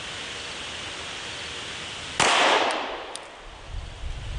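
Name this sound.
pistol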